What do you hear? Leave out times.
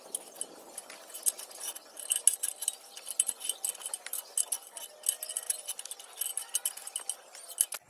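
Light metallic clicks and clinks, many in quick succession.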